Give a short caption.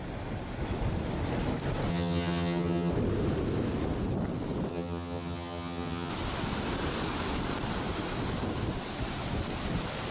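Rough surf breaking and washing over the rocks in a continuous rush, with wind buffeting the microphone.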